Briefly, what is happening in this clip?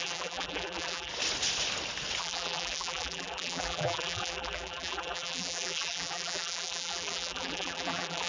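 African elephants splashing and sloshing in a shallow waterhole as they bathe and drink.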